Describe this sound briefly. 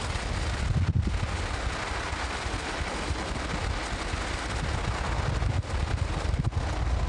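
Loud steady rush of wind and road noise from a moving car, picked up by the camcorder microphone.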